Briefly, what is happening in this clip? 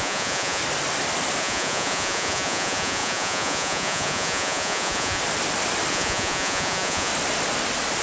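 Heavy rain pouring steadily in a thunderstorm.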